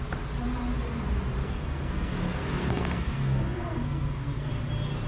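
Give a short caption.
Steady low rumble of street traffic.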